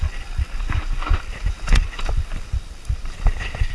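Nukeproof Mega mountain bike rattling down a rough downhill trail, with a fast run of low thuds from the tyres and suspension hitting roots and rocks. One sharp, loud knock comes about two seconds in.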